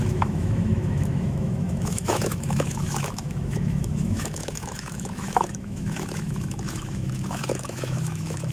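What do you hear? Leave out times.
Hands squeezing and crumbling clumps of wet sand into a bucket of muddy water. The water sloshes and trickles, with many small gritty crackles as the sand breaks apart.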